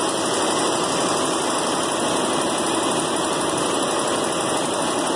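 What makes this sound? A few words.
machinery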